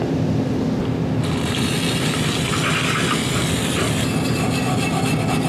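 Liquid hissing and splashing as a grimy drum-brake part is washed over a pan of cleaning solvent, starting about a second in. In the last couple of seconds this gives way to a brush scrubbing the part in quick scratchy strokes.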